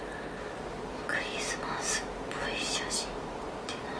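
A young woman whispering softly to herself, two short breathy phrases in the middle, over near-silent room tone.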